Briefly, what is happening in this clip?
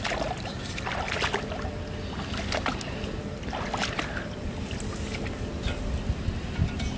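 Feet wading through shallow pond water: irregular soft splashes and sloshes.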